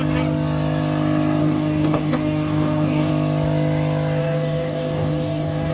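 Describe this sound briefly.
First-generation Chevrolet Equinox V6 engine held at wide-open throttle by a pole jammed on the pedal, running at steady high revs. It is being run flat out deliberately to blow it up.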